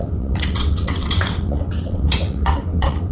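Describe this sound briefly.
Small metallic clicks and clinks at irregular intervals: a screwdriver prying and wiggling steel washers and spacers off an electric scooter's rear axle.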